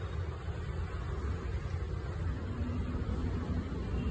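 Street traffic rumble, with a steady engine hum setting in about two and a half seconds in.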